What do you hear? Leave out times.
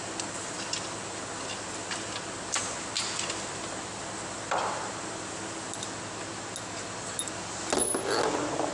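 Hand tools clicking and clinking against metal in irregular single clicks while working on the engine-mount bolts.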